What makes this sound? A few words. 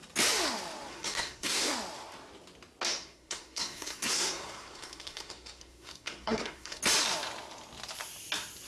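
impact wrench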